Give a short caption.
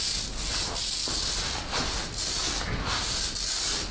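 Small foam roller rolling a wet coating onto plywood and being worked in a metal paint tray: a few faint, soft swishing strokes.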